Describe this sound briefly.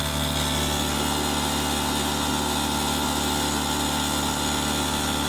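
Refrigerant recovery machine running.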